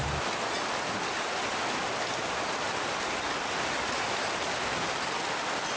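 Heavy rain falling steadily: a dense, even hiss. A low rumble underneath stops about half a second in.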